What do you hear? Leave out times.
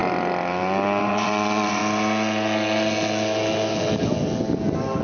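Engine of a large-scale radio-controlled F4U Corsair model opening up for take-off.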